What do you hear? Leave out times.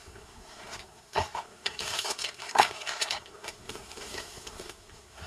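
Kitchen handling in a camper van: irregular knocks, clatter and scrapes as things are moved about and taken from a portable fridge.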